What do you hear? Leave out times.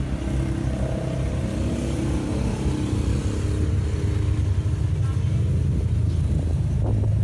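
An engine runs steadily with a low hum that grows a little louder.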